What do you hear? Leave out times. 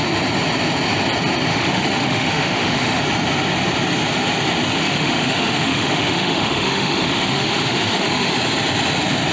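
Steamboat Geyser venting steam: a steady, even rushing noise of a strong steam jet from the vent, holding its level throughout.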